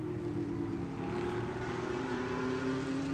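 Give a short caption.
Race car engines at speed, several at once, their pitch rising and falling as they accelerate and pass.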